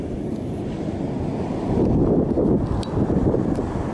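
Wind buffeting the camera's microphone: a low, uneven rumble that gusts louder about two seconds in.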